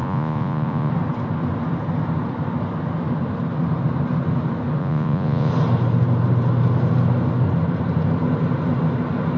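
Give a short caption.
A moving car, heard from inside: a steady low engine drone with tyre and road noise.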